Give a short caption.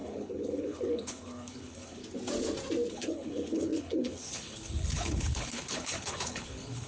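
Domestic pigeons cooing, several low wavering coos overlapping.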